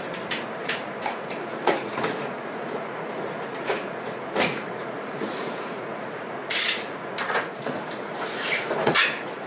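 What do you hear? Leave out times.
Packing tape being peeled by hand off a cardboard delivery box: several longer tearing strips among scattered taps and clicks of cardboard and small items being handled.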